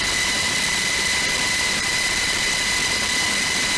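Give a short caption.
Military helicopter heard from inside the cabin: a loud, steady engine and rotor roar with a high turbine whine.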